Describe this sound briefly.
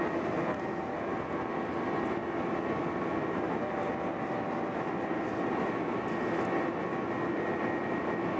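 Cabin noise of an Airbus A320 climbing out after takeoff: the jet engines at climb power and the rushing airflow make a steady, loud rush with a few steady humming tones running through it.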